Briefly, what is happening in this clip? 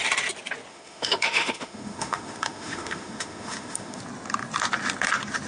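Small hacksaw sawing through the plastic housing of an Airmatic compressor air filter held in a bench vise.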